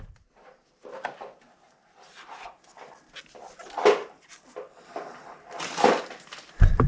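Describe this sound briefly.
Clear plastic bag crinkling and rustling as it is handled, with scattered light knocks.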